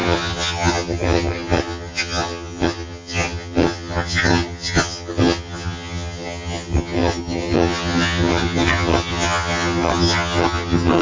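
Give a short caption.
Soft shaved ice being bitten and chewed close to a clip-on microphone: a dense, continuous run of crisp crunching and crackling.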